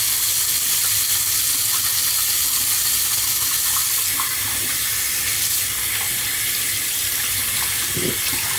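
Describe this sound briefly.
A few light clicks and short high squeaks.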